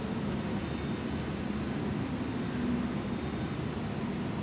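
Airbus A380-861's four Engine Alliance GP7200 turbofans heard at a distance as the airliner touches down: a steady, low jet rumble.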